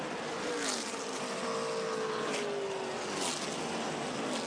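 NASCAR stock car V8 engines running, one engine's pitch sliding slowly down over a few seconds as the car slows or passes. A few brief sharp knocks stand out.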